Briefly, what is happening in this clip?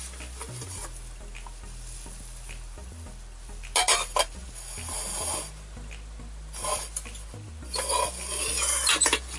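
Clattering and scraping of metal rice cooker parts being handled: several sharp clinks and knocks.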